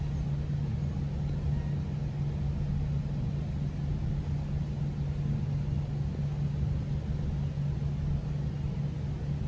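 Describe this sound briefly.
GO Transit commuter train running between stations, heard from inside the passenger coach: a steady low rumble with a constant hum.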